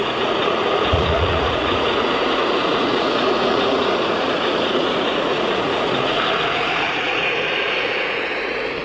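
Steady diesel truck engine sound from a radio-controlled model fire truck's sound module, running without a break.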